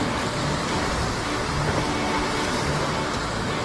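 Sea waves washing steadily against a rocky shore, with wind on the microphone; a faint low hum comes and goes underneath.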